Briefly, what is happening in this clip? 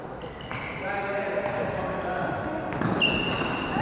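Floorball play on a wooden sports-hall floor: players calling out.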